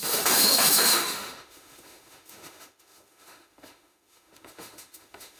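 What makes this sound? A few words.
bandsaw blades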